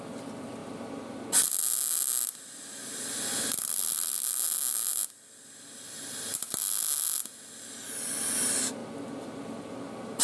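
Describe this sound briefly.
Wire-feed (MIG) welder laying tack welds on a mower deck's broken wheel bracket: a steady electrical hum broken by about eight short bursts of arc crackle.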